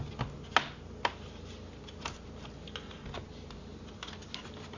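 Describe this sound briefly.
Plastic snap clips on a Dell G3 3579 laptop's bottom case popping loose as a pry tool works along the seam with the palm rest. The clips go as irregular sharp clicks and snaps, some single and some in quick runs.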